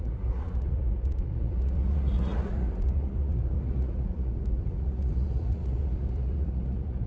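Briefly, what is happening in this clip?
Steady low rumble of a car driving on a highway, heard from inside the cabin.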